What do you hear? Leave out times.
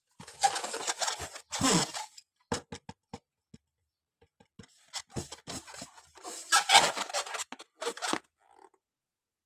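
Fingers rubbing, squeezing and pinching small latex balloons, with rustling and squeaky stretches of latex and scattered soft taps.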